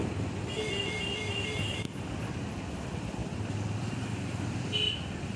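Road traffic heard from a moving vehicle: a steady engine and road rumble. A horn beeps in a quick run from about a half to two seconds in, and gives one short toot near the end.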